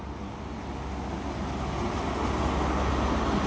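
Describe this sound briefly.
A diesel passenger train pulls out of the station, most likely a South Western Railway Class 159 diesel multiple unit.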